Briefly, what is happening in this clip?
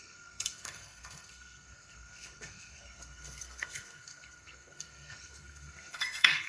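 Scattered light clinks and taps of kitchen utensils against a metal baking tray and dishes while tartlets are decorated.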